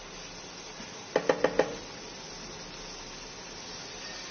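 Chicken frying with spices in a kadhai, sizzling steadily. About one and a half seconds in come four quick ringing knocks, and a low knock near the end.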